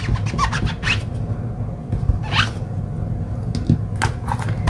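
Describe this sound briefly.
Rubber stamp on a clear acrylic block being rubbed across a chamois stamp-cleaning pad: soft, scratchy rubbing strokes.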